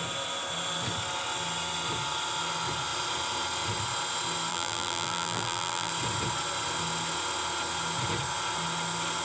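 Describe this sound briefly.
CNC mill spindle running steadily with a high whine while a small end mill engraves lettering into a metal AR-15 pistol grip.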